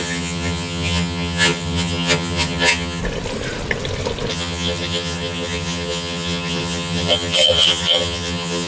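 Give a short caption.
A long-handled ladle stirring and scraping thick caldereta in a clay pot, knocking irregularly against the pot's sides.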